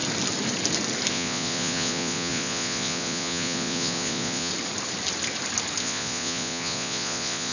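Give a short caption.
Steady rain falling, a dense patter of drops, during a thunderstorm.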